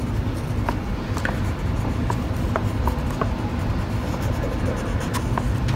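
Watercolour crayon scratching and rubbing on paper in short strokes, faint, with many small ticks as it is worked in.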